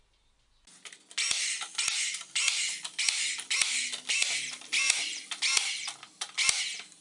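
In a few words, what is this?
nail gun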